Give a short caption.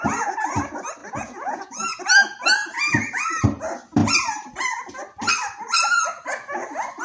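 A litter of young puppies yipping, whining and growling over one another in a steady chorus of short calls.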